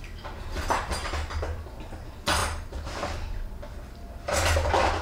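A few faint clinks and rattles of kitchen utensils as a spoon is fetched from the counter.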